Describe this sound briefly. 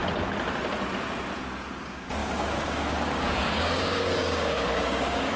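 Road traffic: cars and a van driving past one after another, engine hum and tyre noise swelling and fading as each goes by.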